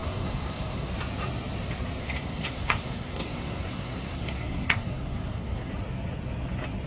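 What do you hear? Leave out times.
Sharp metal clicks and clinks of a hex key turning bolts in a steel base bracket, scattered and irregular over a steady hiss.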